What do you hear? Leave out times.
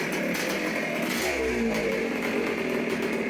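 1981 Yamaha YZ250's single-cylinder two-stroke engine running on a freshly rebuilt top end.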